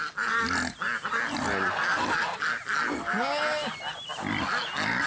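A flock of Pekin ducks and Embden geese calling together: many overlapping quacks and honks in quick succession.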